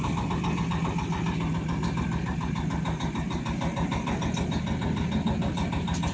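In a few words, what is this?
loader engine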